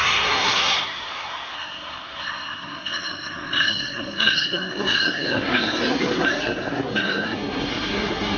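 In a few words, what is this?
train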